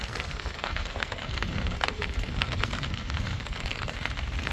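Rain falling: a steady hiss broken by many small, sharp drop ticks, over a low rumble.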